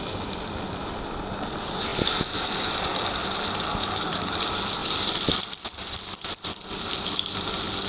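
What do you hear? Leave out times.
Spice-marinated mackerel frying in oil in a nonstick pan, a steady hissing sizzle.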